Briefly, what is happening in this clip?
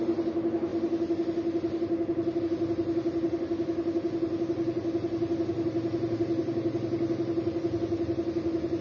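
Compressed-air spray gun hissing as it sprays matte black paint onto a motorcycle wheel rim.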